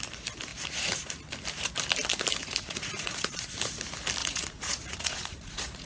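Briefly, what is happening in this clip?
Plastic packaging crinkling and rustling as hands handle and unwrap it.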